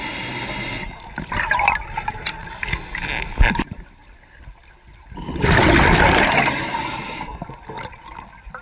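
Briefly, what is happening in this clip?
Underwater breathing of a scuba diver.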